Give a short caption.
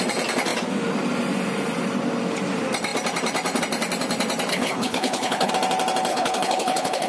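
Hydraulic rock breaker on a JCB 3DX backhoe hammering rock with rapid, continuous blows, over the backhoe's engine.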